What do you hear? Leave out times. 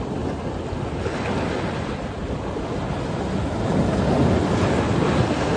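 Steady rushing noise of sea surf mixed with wind buffeting the microphone, swelling slightly a couple of times.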